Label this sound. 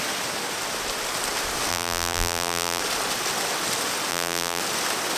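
waterfall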